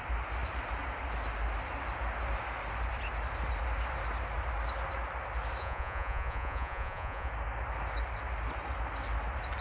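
Small birds chirping in short, scattered high calls over a steady rushing outdoor background with a low, fluctuating rumble.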